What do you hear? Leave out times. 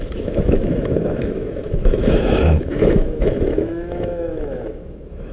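Trek Session 9.9 downhill mountain bike ridden fast down a dirt trail: a steady rush of tyres on loose dirt with the bike rattling and knocking over bumps.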